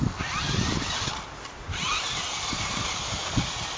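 Small electric motor of a 1:18 HB P1801 RC rock crawler whining as the car drives over sand. The pitch rises and falls with the throttle, and the whine cuts out briefly about one and a half seconds in before picking up again.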